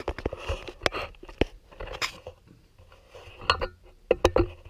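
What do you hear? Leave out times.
Irregular knocks, clatter and scraping of tools and metal objects being handled and set down on a workshop bench.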